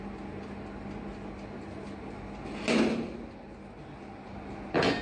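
Two sharp clacks about two seconds apart as a Black+Decker countertop toaster oven's door and rack are handled with a metal utensil, over the oven's steady low hum.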